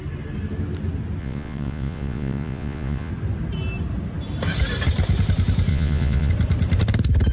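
Royal Enfield Meteor 350's single-cylinder engine idling through a Red Rooster Polestar aftermarket silencer. The note is muffled at first, with the DB killer still in. About four and a half seconds in, once the DB killer is pulled out, it turns much louder, with an even beat of exhaust pulses, about eight a second.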